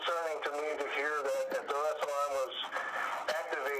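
A man talking over a phone line, his voice thin and narrow with no low end, speaking without a break.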